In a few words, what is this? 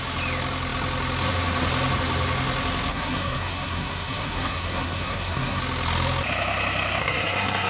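engine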